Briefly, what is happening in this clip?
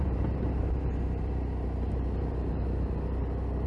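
Motorcycle engine under way, pulling away and accelerating.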